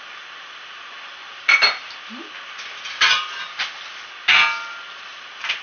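A few sharp metallic clinks and knocks, the first a quick double strike, each ringing briefly; the loudest comes just past halfway.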